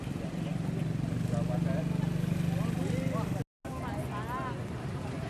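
Motorcycle engines idling with a steady low hum under the chatter of a roadside crowd. The sound drops out completely for a split second a little past halfway, then the crowd voices go on.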